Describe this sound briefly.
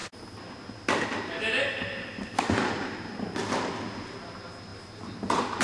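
Tennis rackets hitting a ball back and forth in a fast volley exchange, each strike sharp with a short echo off the hall.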